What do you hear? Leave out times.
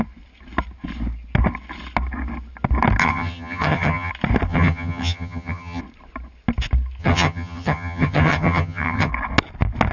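Irregular knocks, clatter and rustling of scuba gear being handled close to a head-mounted camera's housing, over a steady low rumble.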